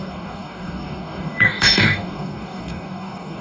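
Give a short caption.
Steel pins and a drill bit clinking and tapping against a steel gasket punch-and-die set as they are slipped into its holes to line the top punch up with the bottom die. The clinks come singly at irregular intervals.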